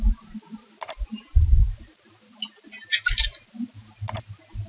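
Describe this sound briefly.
Computer mouse clicking.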